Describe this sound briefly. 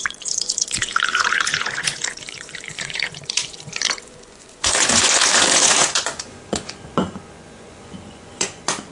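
Hot water poured in a thin stream from a gooseneck kettle onto ground coffee in a paper-filter pour-over dripper, with coffee dripping into the glass server below.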